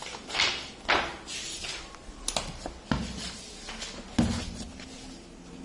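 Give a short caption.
Paperback books being handled: scattered knocks and thumps as books are picked up from a stack and set down, with pages rustling as they are leafed through.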